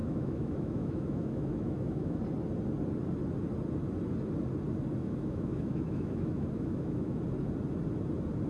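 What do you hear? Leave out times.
Cabin noise inside a Boeing 737-700 on approach: a steady low rumble of airflow and the CFM56 engines, even throughout.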